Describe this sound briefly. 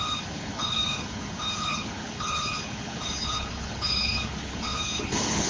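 Concrete mixer truck reversing.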